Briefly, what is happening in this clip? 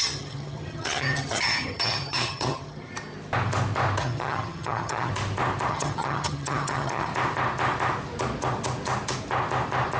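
Cleaver chopping garlic on a wooden chopping board.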